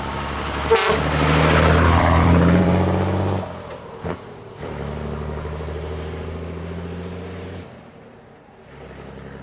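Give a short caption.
Scania 93M truck's inline-six diesel with a loud open exhaust pipe, pulling away and accelerating through the gears, the engine note dropping out briefly at each gear change.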